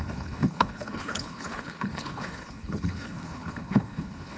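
Low wind rumble on the microphone of a plastic fishing kayak on the water, with a few short knocks and taps against the hull scattered through.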